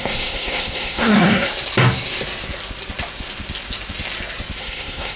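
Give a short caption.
Express Chef electric calzone cooker hissing as the dough finishes cooking, the hiss that signals it is done.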